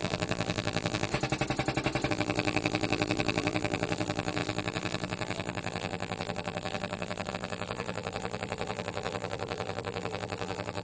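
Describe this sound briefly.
Belt-driven single-cylinder piston air compressor, powered by an electric motor, running steadily with a fast, even knocking from the pump.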